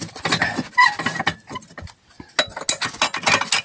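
Clinks and rattles of steel stand parts being fitted together by hand under a walk-behind tractor, in scattered bursts that are busiest in the second half.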